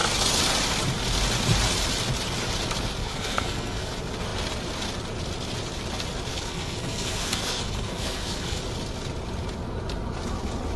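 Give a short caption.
Rain falling.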